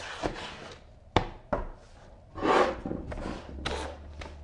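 Plastic-packaged parts and a blister-packed punch set being set down and shifted on a wooden table: several sharp knocks and taps in the first two seconds, then plastic crinkling and rubbing.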